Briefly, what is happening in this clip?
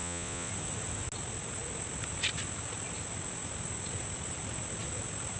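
Insects buzzing in a steady high-pitched chorus.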